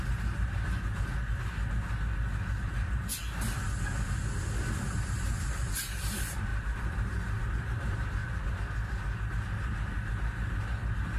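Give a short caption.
Diesel locomotive running along the line: a steady heavy rumble of engine and wheels on the rails.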